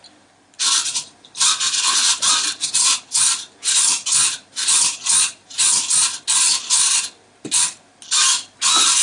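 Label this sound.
servo motor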